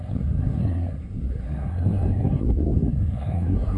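Off-road vehicle's engine running under a heavy low rumble as it climbs a rough dirt road, its pitch rising and falling again and again as the throttle works.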